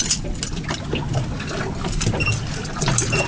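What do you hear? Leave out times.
A boat's motor running steadily while under way, with frequent knocks and rattles from the hull and loose gear. Short high beeps repeat now and then.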